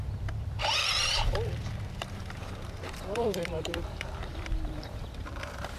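A person's short, high-pitched shout about half a second in, then a brief bit of voice a couple of seconds later, over a low steady rumble.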